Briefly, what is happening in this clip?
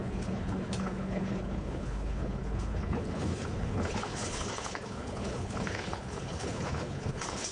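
Bus engine and road rumble heard from inside the passenger cabin, with clicks and rattles from the bus's fittings.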